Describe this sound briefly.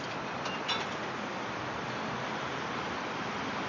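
Steady road traffic rumble.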